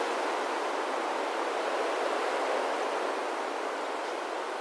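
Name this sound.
starling flock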